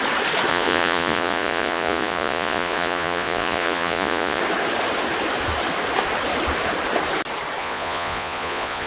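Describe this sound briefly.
River water rushing steadily over shallow rapids, a continuous wash of noise.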